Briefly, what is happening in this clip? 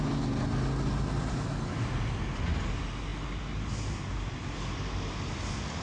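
Road traffic running steadily.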